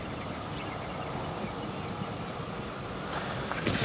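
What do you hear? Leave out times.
Steady outdoor background noise with faint, soft footfalls of a horse trotting on sand arena footing.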